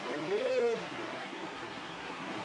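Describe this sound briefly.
Small mountain creek flowing steadily over a rocky bed.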